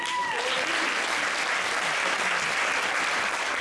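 Theatre audience applauding steadily after a dance solo.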